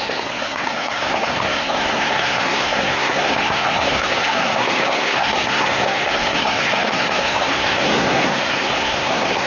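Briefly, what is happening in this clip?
Milk and grated carrots boiling hard in a pan: a steady crackling, popping bubbling.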